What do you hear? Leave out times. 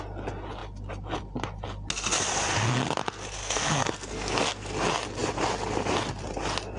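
Soft white ice crunching as it is bitten and chewed close to the microphone, mixed with the crackle of fingers scraping and crumbling ice in a silicone bowl, over a steady low hum.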